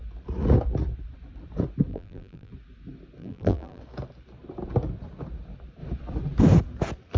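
Cardboard box being handled while a key is worked at its packing tape: irregular knocks and scrapes, with a few sharp, loud rasps about six and a half seconds in.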